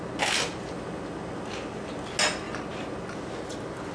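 Someone biting into an everything bagel spread with cream cheese, with a short crunchy burst about half a second in, then a single sharp click a couple of seconds later, over steady room noise.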